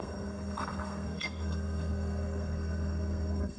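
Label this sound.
engine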